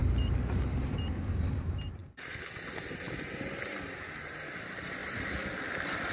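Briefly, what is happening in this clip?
Engine and road rumble inside a small Renault car's cabin.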